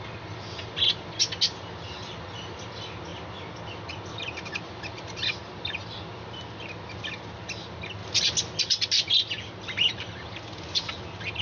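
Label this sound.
budgerigar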